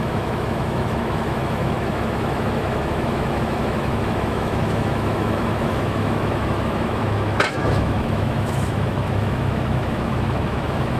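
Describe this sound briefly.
Caterpillar C9 diesel engine running steadily, driving the rolloff truck's hydraulic hoist as the hoist frame is lowered; the low hum swells at times under hydraulic load.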